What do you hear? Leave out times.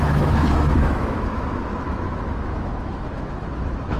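Street traffic, with vehicles passing by over a steady low rumble.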